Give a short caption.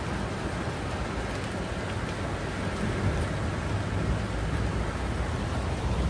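Heavy rain mixed with hail pelting a street and parked cars: a steady, even hiss, with a low rumble of traffic running through the water underneath.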